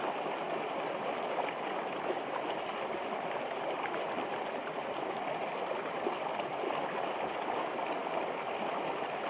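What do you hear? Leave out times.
Shallow, ice-edged stream flowing over rocks: a steady, even rush of running water.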